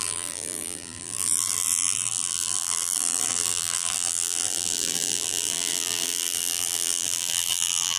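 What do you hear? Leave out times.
Road traffic: a hiss of vehicle tyres on asphalt that swells and fades as cars pass.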